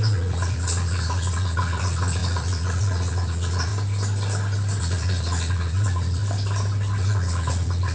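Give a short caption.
Steady low hum under a faint hiss of room noise.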